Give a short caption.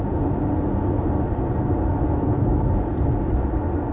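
A car driving along a road: steady, low tyre and road rumble with little high-pitched content.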